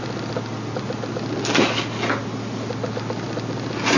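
Light handling of a doll's box and its packaging: faint rustling and small ticks, with a sharp click a little under two seconds in and a smaller one about half a second later, over a steady low hum.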